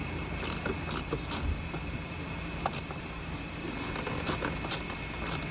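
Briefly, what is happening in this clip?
Socket wrench and small metal parts clicking and clinking irregularly as the 7 mm bolts holding a blower motor resistor are worked loose under a car's dashboard, over a steady background hum.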